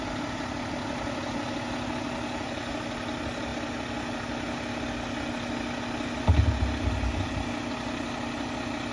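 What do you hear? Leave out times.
Mack LEU garbage truck pulling up and stopping.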